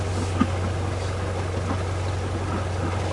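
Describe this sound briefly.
Sailing yacht's inboard engine running at idle, a steady low hum.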